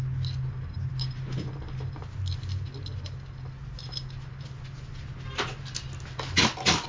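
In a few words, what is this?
impact wrench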